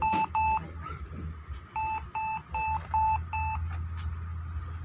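Dell Inspiron 1564 laptop's built-in speaker beeping as keys are pressed at the boot screen: two short beeps, then a quick run of about six identical beeps that stops about three and a half seconds in.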